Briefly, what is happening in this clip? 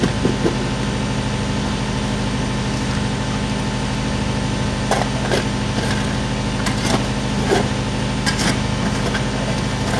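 Metal shovel scraping and striking sandy, gravelly ground at irregular intervals.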